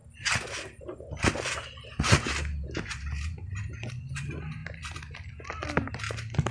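A trampoline bouncing under a jumper: irregular thumps of the mat and springs, about one a second, over a low rumble.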